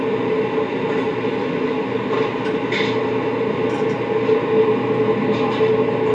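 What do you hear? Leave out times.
Steady hum of commercial kitchen machinery and ventilation, with a few faint clicks and clatters.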